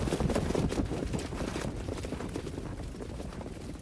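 Hoofbeats of a Standardbred trotter pulling a sulky past, a rapid patter of clicks that fades as the horse moves away.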